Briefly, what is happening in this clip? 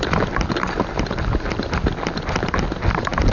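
Hoofbeats of a ridden horse, heard from the saddle, going on without a break.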